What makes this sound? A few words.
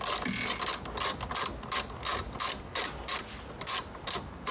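ratchet wrench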